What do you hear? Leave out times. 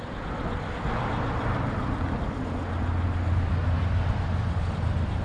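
Wind blowing across the microphone in gusting swells.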